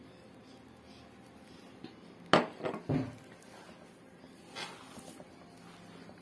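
A hand kneading spiced bulgur for kısır in a large mixing bowl. A few sharp knocks and a clatter come about two seconds in, with a softer knock about two seconds later, against a quiet room.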